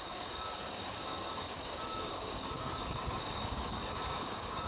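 Fire engine's diesel engine running at low idle outside its station bay, a steady rumble under a constant high hiss. A car passes in the second half, lifting the level.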